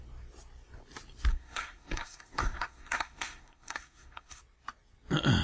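Plastic back cover of an Acer Iconia One 10 tablet being pressed back onto the frame, its clips snapping into place in a quick, irregular series of sharp clicks.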